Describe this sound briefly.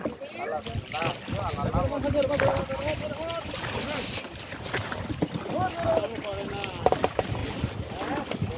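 Wooden fishing boat being rowed with bamboo oars: irregular knocks of the oars on the hull and water, with wind on the microphone.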